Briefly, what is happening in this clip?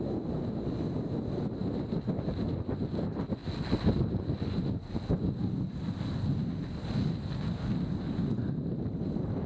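Wind buffeting a helmet-mounted camera's microphone as a downhill mountain bike descends a snow course at around 40 km/h, with the bike and tyres rumbling over the snow underneath.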